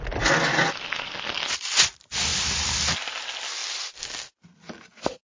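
Quick-cut string of short grilling sounds: food crackling and sizzling on a grill, with a sharp crack about one and a half seconds in. The sounds change abruptly from one cut to the next and stop just before the end.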